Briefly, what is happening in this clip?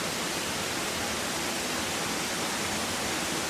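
Steady rushing of water from a small waterfall and stream, an even hiss that goes on without a break.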